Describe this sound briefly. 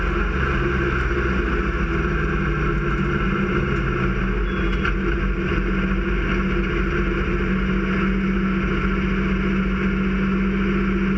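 Sportsman race car's engine running hard at racing speed, heard from inside the cockpit.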